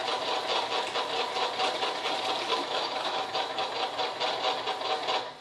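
Reassembled piston water pump, belt-driven by an electric motor, running with a fast, even mechanical clatter while it pumps water out of its hose, the pump working after its gasket repair. It cuts out about five seconds in.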